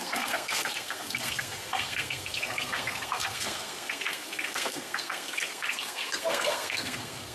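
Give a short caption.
Food frying in hot oil in a pan, sizzling with many irregular crackles and pops.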